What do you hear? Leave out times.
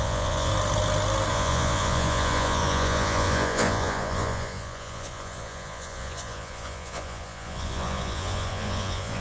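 Kubota tractor's diesel engine running steadily, growing louder as the tractor draws closer.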